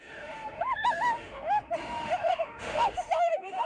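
Several girls' high voices squealing and calling out without clear words on a fairground ride, short rising and falling cries one after another.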